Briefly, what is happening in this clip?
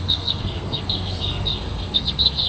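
Small songbirds chirping and twittering in quick runs of short, high notes, over a low background hum.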